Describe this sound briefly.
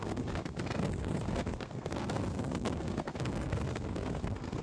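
Wind buffeting the microphone at the window of a moving train, over the steady rumble of the train running along the track.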